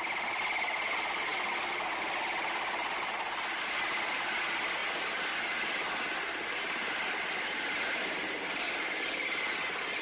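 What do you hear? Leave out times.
Loud, steady engine noise with a constant high-pitched whine held throughout.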